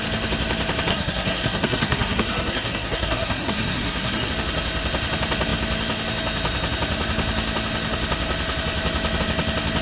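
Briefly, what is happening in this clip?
Military helicopter in flight, heard from its open cabin door: the rapid, steady chop of the rotor blades over a constant high whine.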